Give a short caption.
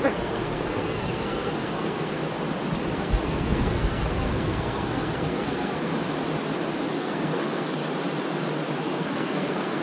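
Steady rushing of creek water.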